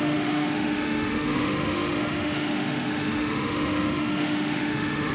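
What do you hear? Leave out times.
Machinery of a wood pellet production line running steadily: motors, a pellet mill and conveyors making a constant din with a steady hum over it that drops out briefly a few times.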